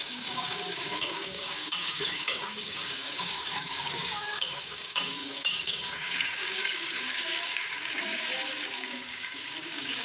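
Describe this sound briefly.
Sliced onions and garlic frying in ghee in a pressure cooker, sizzling steadily while a spoon stirs and scrapes against the pot in scattered clicks.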